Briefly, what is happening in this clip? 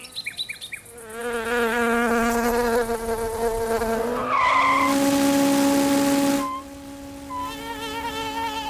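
Buzzing of flies' wings in flight: several wavering buzzes that overlap and drift in pitch.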